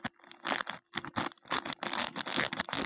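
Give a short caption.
Plastic courier mailer bag being torn open and crinkled by hand, a run of irregular crackling rustles.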